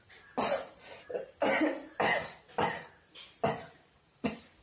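A teenage boy coughing repeatedly, about seven coughs in a row, acted as a COVID-19 symptom.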